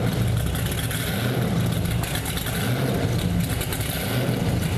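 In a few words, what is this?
boat engine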